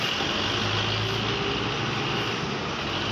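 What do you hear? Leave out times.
Rusi 520 tractor's diesel engine running steadily under load while hauling a heavily loaded trailer.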